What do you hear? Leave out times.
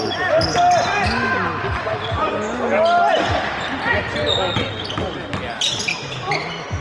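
Live sound of an indoor basketball game in a large, echoing gym: players' shouts and calls, with the ball bouncing on the hardwood floor.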